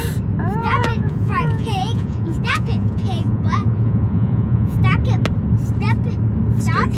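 Steady low rumble of a car's road and engine noise heard from inside the cabin while driving, with short snatches of voices over it.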